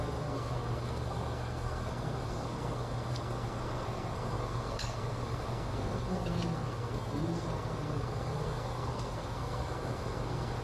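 Steady hum and rush of ventilation fans, with a few light clinks of a spoon against a bowl.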